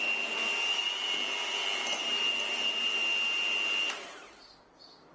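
Electric hand mixer running steadily with a high whine, its beaters whipping egg batter in a glass bowl. About four seconds in it is switched off and the motor winds down within half a second.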